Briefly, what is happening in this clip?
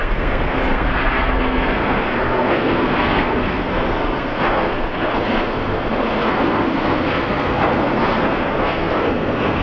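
Jet engines of a twin-engine SAS Airbus A330 at take-off thrust, climbing out after departure.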